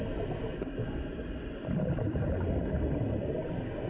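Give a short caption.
Muffled underwater noise picked up by a submerged action camera in its waterproof housing: a dense, low rumble of moving water that swells and dips.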